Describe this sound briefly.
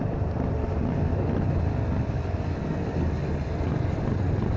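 Trail-bike motorcycle engine accelerating in three spells, its pitch climbing each time, with a brief cut in the sound during the last one as it shifts gear.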